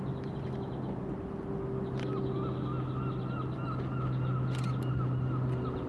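Southern Class 377 Electrostar electric train approaching slowly over curved pointwork, with a steady low hum; from about two seconds in a wavering high-pitched squeal joins it, typical of wheel flanges on a tight curve.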